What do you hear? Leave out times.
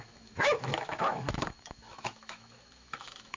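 Dalmatian playing roughly with a plastic drink bottle.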